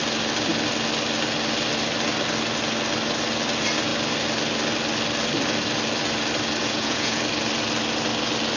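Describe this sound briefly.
Belt grinder running steadily, its abrasive belt grinding the steel of a straight razor held edge down against the contact wheel: finish grinding the razor's bevel.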